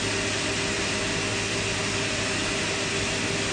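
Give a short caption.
Four-side moulder woodworking machine running with a steady hum.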